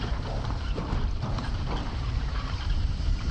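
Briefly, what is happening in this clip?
Hooves of a saddled pack animal clip-clopping on a rough cobbled street, a run of uneven knocks, over a steady low rumble of the bicycle rolling over the cobbles.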